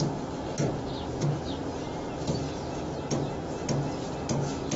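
Marker pen writing on a board: faint short squeaks and taps from the pen strokes at irregular intervals.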